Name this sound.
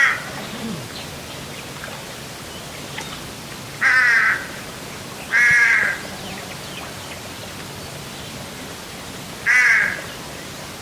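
bird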